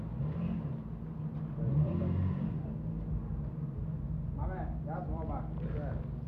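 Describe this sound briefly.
Engine of a Kantanka three-wheeled limousine trike running as it pulls away slowly.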